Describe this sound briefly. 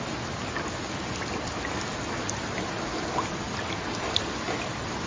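Steady rain falling, with individual drops striking close by as scattered sharp ticks.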